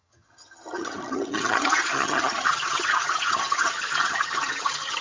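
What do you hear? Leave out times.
Toilet flushing.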